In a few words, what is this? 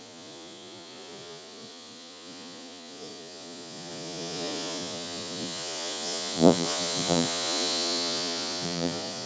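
drone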